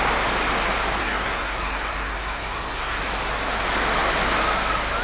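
Steady rushing noise of wind and small waves washing on the shore, easing a little and then swelling again.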